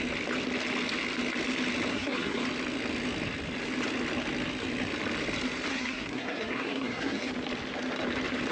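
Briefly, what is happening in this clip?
Mountain bike riding down a loose dirt trail. The tyres roll over gravel and rock, and short rattles and knocks come from the bumps, all over a steady hum.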